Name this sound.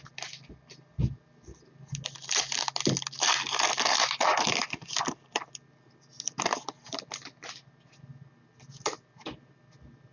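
card pack wrapper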